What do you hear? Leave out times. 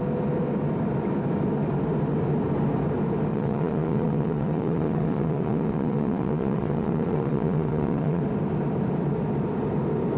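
Cabin noise inside an MD-88 airliner on approach, with its rear-mounted Pratt & Whitney JT8D engines: a constant, even rumble with a thin steady tone running above it.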